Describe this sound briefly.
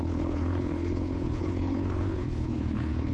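Dual-sport motorcycle's 400 cc single-cylinder four-stroke engine running under way on a dirt trail. Its engine speed rises and falls repeatedly as the throttle is worked.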